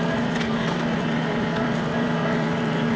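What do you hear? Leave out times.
Compact utility tractor's engine running at a steady pitch as the tractor drives across the lot.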